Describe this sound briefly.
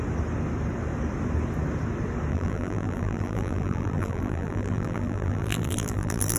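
Steady low outdoor background rumble.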